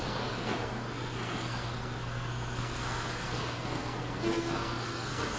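Traxxas Slash electric RC short-course trucks racing on an indoor dirt track: a dense, steady noise of motors and tyres on dirt, over a constant low hum.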